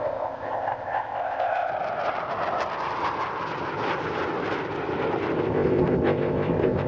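Two Saab JAS 39 Gripen C fighters' Volvo RM12 turbofan jet engines on a low formation pass: a rushing jet noise that grows louder, crackles, and falls in pitch as the jets go by, easing off near the end.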